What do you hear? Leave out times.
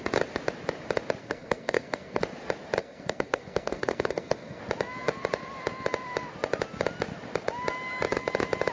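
Aerial fireworks firing from the ground in a rapid, unbroken string of shots and bursting reports.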